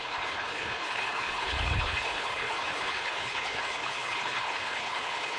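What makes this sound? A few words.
milling machine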